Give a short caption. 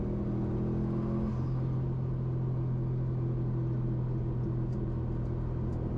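1997 Subaru Impreza WRX's turbocharged EJ20G flat-four engine running under load at road speed, heard from inside the cabin through a free-flowing exhaust with only a small downpipe silencer and a Luzian LA07B muffler. The engine note climbs steadily and drops sharply a few times.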